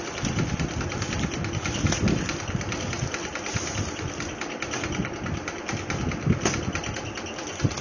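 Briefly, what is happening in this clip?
Plastic courier mailer crinkling and rustling as it is handled and cut open with scissors.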